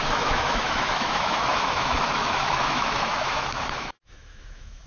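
Floodwater running steadily out of a flooded rice field through a shovel-dug drainage cut. The water sound cuts off abruptly about three and a half seconds in, leaving a much quieter outdoor background.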